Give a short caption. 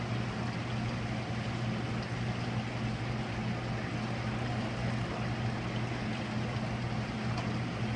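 Steady low hum with a constant rushing hiss, the drone of running aquarium pumps and filtration equipment.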